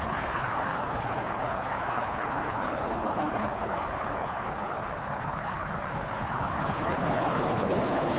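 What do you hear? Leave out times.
Motorway traffic going past, lorries and cars.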